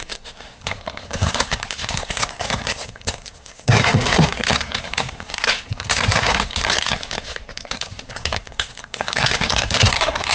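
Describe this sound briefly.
Plastic parts bag from an RC truck kit being opened and its contents handled.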